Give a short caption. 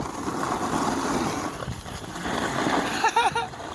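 Snowboard sliding and scraping over packed snow, a continuous rushing hiss that swells and eases as the rider carves, mixed with wind buffeting the microphone.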